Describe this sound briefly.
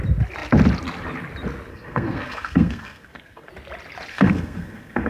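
Kayak paddling.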